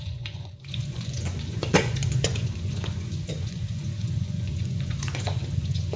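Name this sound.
frying fish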